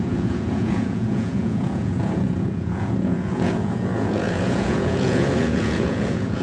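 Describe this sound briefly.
A pack of racing quad ATVs running past, several engines at once.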